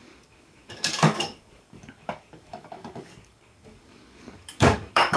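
Kitchen containers being handled and opened at a counter: short rustling scrapes about a second in and again near the end, with a few light clicks in between.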